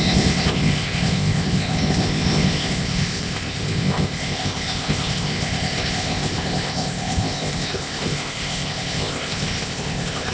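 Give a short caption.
Boat engine running steadily under way, with a hiss of wind and water rushing past.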